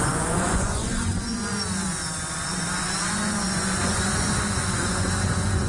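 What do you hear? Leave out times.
DJI F450 quadcopter's electric motors and propellers, heard close up from the camera mounted on the frame.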